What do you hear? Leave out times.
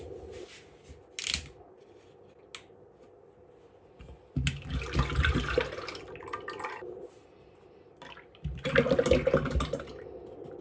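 Fresh cream poured from a carton into an empty stainless-steel pot, in two long pours that splash and drip against the metal.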